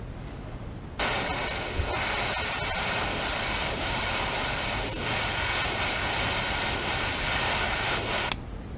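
Airbrush spraying paint through a comb stencil onto a lure: a steady hiss that starts abruptly about a second in, runs for about seven seconds and cuts off sharply.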